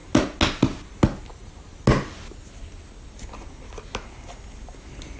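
Hands fumbling with a squishy brain-shaped stress ball toy: a few sharp clicks and taps, the loudest about two seconds in, then only faint ticks of handling.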